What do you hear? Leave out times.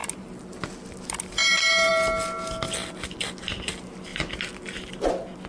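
Metal knife and fork clicking and scraping against a glass plate while cutting through a glazed donut.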